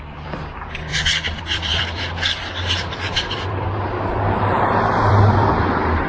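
Rapid, rhythmic scraping strokes, about five a second for two and a half seconds, like something rasped against ice or hard snow. They are followed by a smooth rising and fading rush of noise, such as a vehicle passing on a winter street.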